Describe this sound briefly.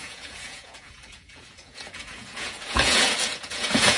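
Rustling and handling noise of unboxing: tissue paper and a cardboard box being shuffled.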